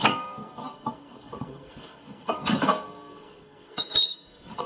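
Metal clinking and knocking as a steel screw clamp used to push back the piston is worked loose and pulled out of a rear brake caliper: three main sharp clinks with brief ringing, and lighter knocks between them.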